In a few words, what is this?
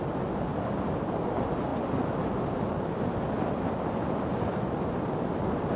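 wind noise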